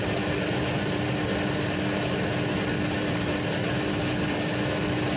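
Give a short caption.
Steady machine drone with a constant low hum from a parked Fokker 100 jet airliner at the stand, holding level without a break.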